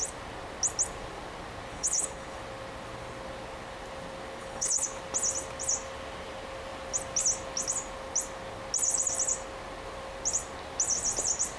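A chirping cat-toy mouse making high, bird-like chirps in short rapid clusters of two to six, with pauses of up to a couple of seconds between clusters.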